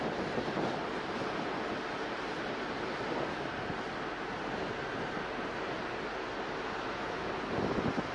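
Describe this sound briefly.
Wind buffeting the microphone on the deck of a ship under way, over a steady low hum and the wash of the sea.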